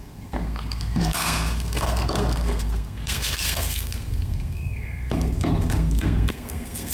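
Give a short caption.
Blue electrical tape and an orange wrapping being peeled and torn off a machete handle in repeated short rips, with crinkling of the loose scraps.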